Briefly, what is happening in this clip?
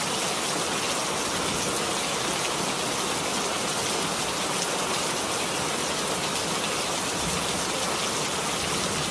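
Steady rain falling, an even, unbroken wash of sound.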